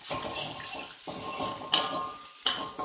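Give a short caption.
Wooden spatula scraping and stirring egg and chicken around a metal wok in irregular strokes, the wok ringing faintly under the strokes.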